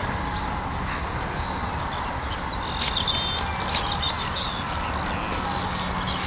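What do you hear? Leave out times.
Small birds chirping again and again over a steady low rumble of wind on the microphone.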